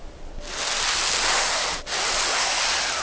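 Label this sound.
fabric rubbing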